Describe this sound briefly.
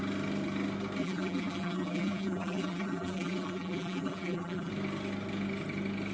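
Electric-motor stirring machine for dodol running steadily, its paddle turning through a pan of thick crumbly mixture, a constant mechanical hum.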